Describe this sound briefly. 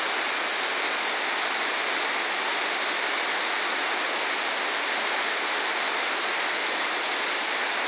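Bistrica waterfall cascading over boulders: a loud, steady rush of falling white water that never lets up.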